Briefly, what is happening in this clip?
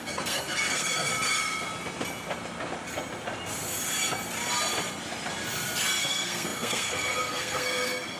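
Metro-North passenger train rolling past, its wheels squealing in high tones that come and go over and over, with a few knocks from the wheels over the track.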